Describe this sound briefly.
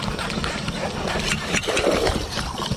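A hooked largemouth bass being reeled in on a baitcasting reel: scattered clicks and knocks from the reel and rod, and the fish splashing at the surface.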